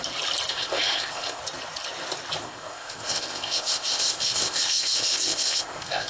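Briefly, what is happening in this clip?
Sea water lapping and splashing against the hull of a small outrigger boat.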